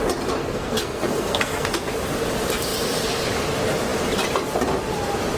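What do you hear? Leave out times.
Egg batter sizzling in a hot wok over a gas burner, with repeated scrapes and clinks of a metal ladle and tongs against the wok, over a steady hum.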